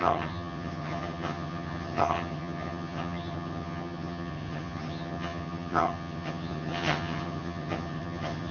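Brindle pit bull barking single, deep woofs, four or five of them spaced a few seconds apart. A steady low rumble runs under them.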